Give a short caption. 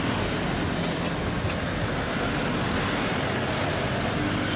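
Street traffic: a steady noise of motor vehicles running, with a low engine hum throughout and a few faint clicks.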